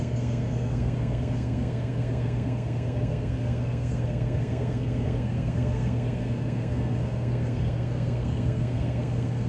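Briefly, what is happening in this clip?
Miller E2 furnace running in cooling mode, its blower moving air with a steady low hum.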